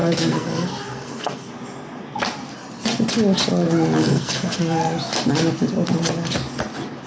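Tarot cards being handled and flipped through, making a quick series of sharp paper snaps and clicks that stop shortly before the end.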